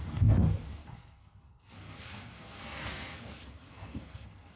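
A man getting into bed: a heavy thump as he drops onto the mattress, then a few seconds of soft, hissing rustle as he settles.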